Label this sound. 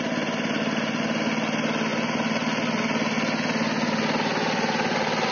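power tiller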